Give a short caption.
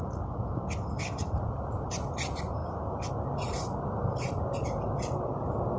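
Potato being peeled.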